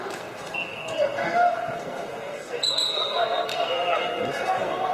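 Practice-field ambience in a large indoor hall: several voices of players and coaches calling and talking over one another, echoing, with scattered thuds.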